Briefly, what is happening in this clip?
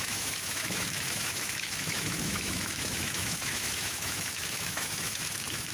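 Heavy rain mixed with hail pelting the ground and puddles: a steady hiss of downpour with dense small ticks of hailstones striking.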